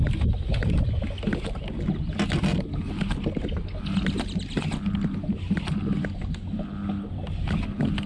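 Water lapping against a bass boat's hull, with scattered small clicks and taps and a faint steady hum from the electric trolling motor that comes and goes.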